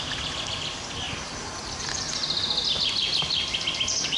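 A songbird singing: a brief high phrase at the start, then from about two seconds in a fast run of repeated high notes that steps down slightly in pitch for about two seconds. Under it is a steady low rumble.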